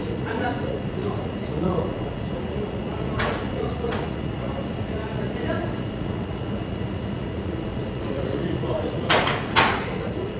Raststätte Hildesheimer Börde an der Autobahn A7. Fieldrecording. Mitte April 2016. Abends, etwa um 19:00h. Wolkenloser Himmel, fließender Verkehr, wenig Besucheraufkommen. Position im Eingangsbereich. Gerätschaften der Systemgastronomie. Reinigungsarbeiten.
Germany, 19 April 2016, 19:30